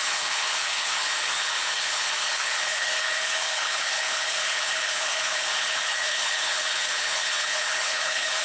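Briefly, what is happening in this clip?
Milwaukee portable bandsaw running with a steady motor whine while its blade cuts a bar of 3/16-inch O1 tool steel.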